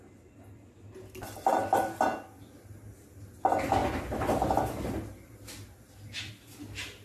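Metal spoon and steel cookware clinking and scraping: three quick ringing knocks about one and a half seconds in, a second and a half of scraping from about four seconds, then a few single knocks.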